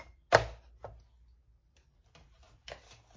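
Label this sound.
die-cutting machine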